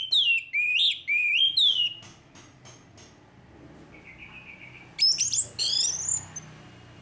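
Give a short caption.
Orange-headed thrush (Geokichla citrina) singing.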